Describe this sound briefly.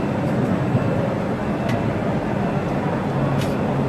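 Steady hum of a 300-watt laser welding machine running, with about nine short sharp ticks scattered irregularly through it as laser pulses fire on stainless steel.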